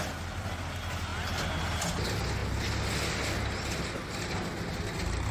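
Diesel engines of JCB backhoe loaders running under load while demolishing a building: a steady low rumble that grows a little louder near the end. A sharp knock comes at the start and another about one and a half seconds in.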